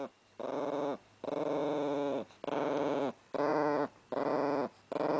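A chihuahua growling in a rapid run of short, tuneful growls, about seven of them, each under a second long and sliding down in pitch at its end, with brief breaths between. It is a guarding growl over her bone.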